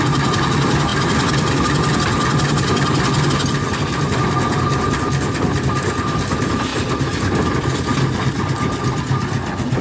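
Burrell steam traction engine running under way: a fast, even beat from its engine and motion.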